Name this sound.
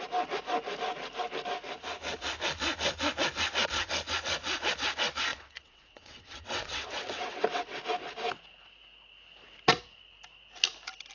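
hand saw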